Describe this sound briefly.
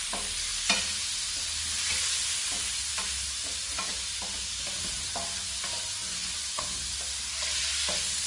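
Baby cuttlefish tentacles sizzling in olive oil in an aluminium frying pan. A wooden spoon stirs them, with scattered knocks and scrapes against the pan.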